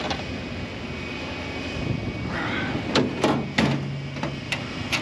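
Sharp metallic clanks and knocks as a stainless tank trailer's manhole lid and its hinged dome cover are closed by hand, several separate strikes with a quick run of three in the middle, over a steady low rumble.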